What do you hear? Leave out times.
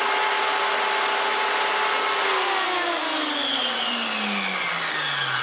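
Milwaukee 15-amp corded circular saw running free with no cut, at full speed and steady pitch.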